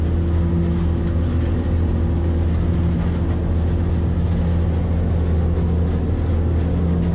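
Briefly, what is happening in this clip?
New Holland grape harvester running steadily while picking, heard from inside its cab: a constant deep engine and machinery hum with no change in speed.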